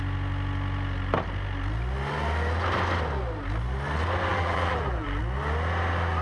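Gehl AL540 articulated wheel loader's diesel engine running at steady speed, then revving up after a click about a second in as the bucket works into the dirt pile. Its pitch dips and recovers twice under the load, about three and five seconds in.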